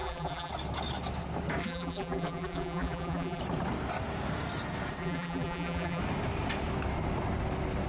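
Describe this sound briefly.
Sany SY215C crawler excavator running and travelling on its steel tracks: a steady diesel engine drone with frequent clanks and clicks from the track links.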